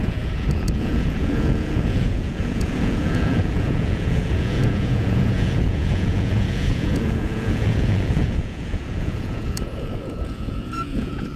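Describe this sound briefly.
Enduro dirt bike engine revving under way.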